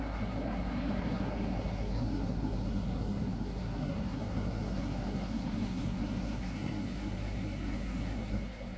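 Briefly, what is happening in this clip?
Diesel engines of a backhoe loader and farm tractors running steadily at idle.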